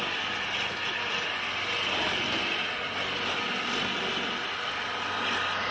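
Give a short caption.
Vermeer tracked stump grinder running at working speed, its cutter wheel chewing down a tree stump. A steady engine hum under a wide, rough grinding noise that swells and eases a little as the wheel bites.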